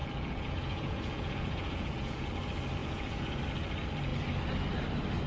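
Fishing boat's engine idling, a steady low hum that does not change.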